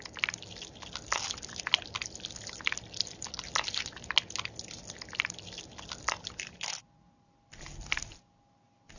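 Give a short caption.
Close-up handling sounds of a blush cushion compact being refilled.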